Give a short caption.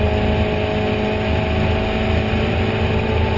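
Racing car engine heard from on board, running hard under load with its note climbing slowly, over steady wind and road rush.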